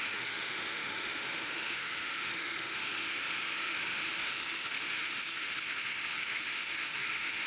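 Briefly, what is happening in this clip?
Racing kart engine running under way at speed, mixed with rushing wind on the onboard microphone.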